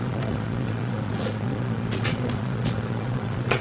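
Steady low electrical hum with a few light, sharp clicks and taps scattered through it.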